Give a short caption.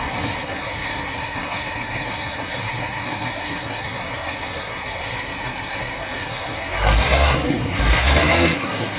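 Caterpillar 966H wheel loader's C11 diesel engine running just after start-up on a swapped-in ECM, settling at idle.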